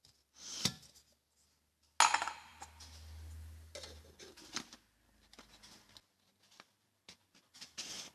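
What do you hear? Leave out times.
Thin aluminium drink cans handled by hand: a 500 ml can slides and rubs inside a cut-open 330 ml can, with a few sharp metallic knocks as the cans are set down and moved on a hard surface.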